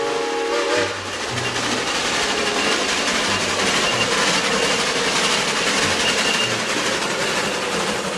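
Steam locomotive passing close by: a short steam-whistle chord that stops about half a second in, then a steady rush of steam and running gear as it goes by.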